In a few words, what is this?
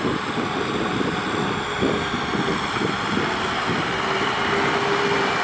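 tractor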